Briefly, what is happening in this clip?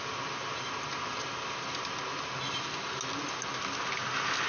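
Foam pieces being handled and pressed onto a foamboard wing on a tabletop: faint rubbing and handling noise with a few sharp clicks and taps.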